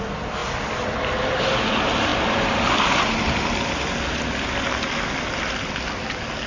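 Traffic on wet pavement: a vehicle's tyre hiss and engine hum that swell to a peak about two and a half seconds in, then ease off.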